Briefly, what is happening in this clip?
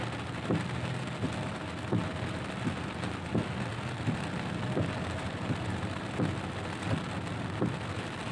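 Heavy rain pattering on a car's windshield and roof, heard from inside the cabin.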